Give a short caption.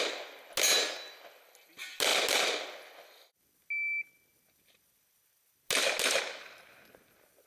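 Glock pistol shots, fired singly and now and then in quick pairs, each trailing a long echo.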